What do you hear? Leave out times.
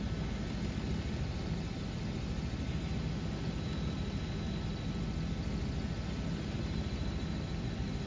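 Helicopter in flight: the steady drone of its engine and rotor, with a thin, faint high whine running over it.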